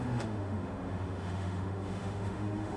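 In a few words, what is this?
boat motor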